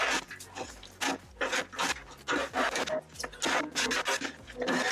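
Wood chips being raked and spread across a chicken coop floor with a long-handled tool: a quick run of rough scraping strokes, about two or three a second.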